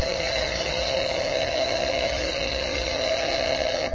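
Ryobi pressure washer running through a foam cannon, spraying foam onto a car. A steady motor whine over spray hiss, which cuts off suddenly near the end.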